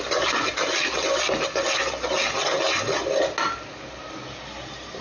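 A metal ladle stirring and scraping spice paste around a metal pot on a gas stove, in a quick run of scrapes and clinks. The stirring stops with a sharp clink about three and a half seconds in.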